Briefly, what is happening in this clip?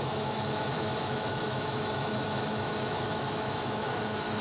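Dog food making machinery running steadily: a loud, even machine noise with a constant high-pitched whine over several lower hums.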